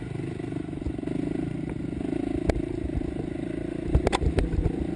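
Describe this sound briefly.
Dirt bike engine running close up at part throttle on a rough trail, with frequent knocks and clatter as the bike goes over rocks and bumps.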